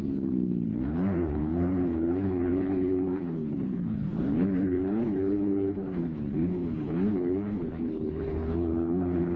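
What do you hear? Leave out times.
Honda motocross dirt bike engine revving hard and rolling off over and over.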